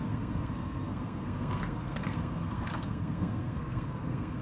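Steady low background rumble, with a few faint short crackles.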